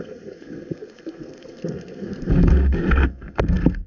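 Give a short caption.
Underwater sea ambience: a steady gurgling wash of water with scattered faint clicks.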